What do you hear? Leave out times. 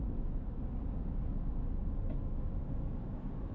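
A small passenger ferry's engine runs steadily under wind noise on the microphone and the rush of water, as the boat motors in to a wharf.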